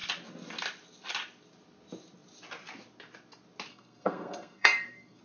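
Hand pepper grinder being twisted over a pan, giving three rasping grinds in the first second and a half and fainter ones after. About four seconds in comes a thud, then a sharp clink with a brief ring, the loudest sound.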